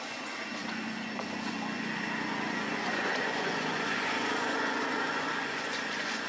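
A motor vehicle engine running steadily, growing louder around the middle and then easing off. A sharp click sounds about one and a half seconds in.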